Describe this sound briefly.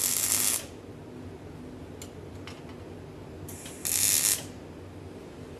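Arc welding on a steel pipe.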